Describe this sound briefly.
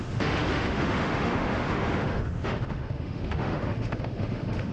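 Wind buffeting an action camera's microphone on a mountain bike riding down a grassy slope, with the rumble of the tyres and the rattle of the bike over bumpy ground.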